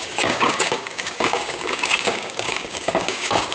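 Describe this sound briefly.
Plastic cling wrap crinkling and rustling in irregular flurries as it is drawn off the roll and pressed by hand around a taped-up plastic RC truck body to mask it for spray painting.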